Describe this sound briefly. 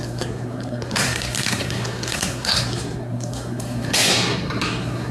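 African grey parrot biting and crunching a hard-boiled egg and its shell with its beak: scattered sharp cracks and crunches.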